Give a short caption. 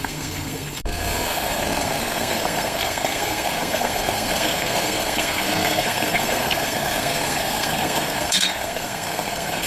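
A pot of water with chicken feet boiling on a portable gas stove, a steady bubbling.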